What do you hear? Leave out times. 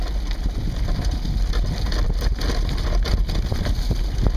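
Sport-On Explorer II off-road handcycle rolling along a dirt and gravel track: the tyres crunch over the loose ground and the bike rattles, over a steady low rumble.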